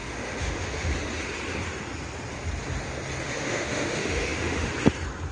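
Surf washing onto a sandy beach, with wind buffeting the microphone in gusts. A single sharp click about five seconds in.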